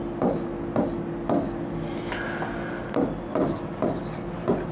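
Pen writing strokes: a string of short taps and scratches as something is written or drawn, with a brief squeak about two and a half seconds in, over a steady low hum.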